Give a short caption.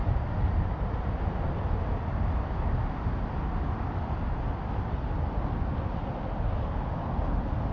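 Steady city traffic noise with a deep low rumble throughout, heard while riding a bicycle along a busy road.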